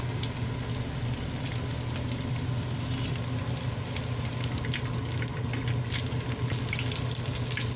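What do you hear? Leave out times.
Battered jeon frying in oil on a griddle and in a frying pan: steady sizzling with fine crackles.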